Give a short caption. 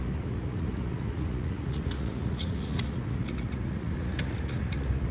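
Scattered small clicks and ticks as wires and a test light probe are handled at a car's fuse box, over a steady low rumble.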